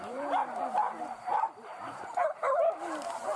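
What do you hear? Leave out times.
A pack of hunting dogs yelping and baying on a wild boar chase, many short high yelps overlapping without a break.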